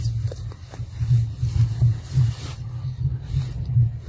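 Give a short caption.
Rustling of grass and leafy undergrowth in repeated bursts, over a low, pulsing rumble on the microphone.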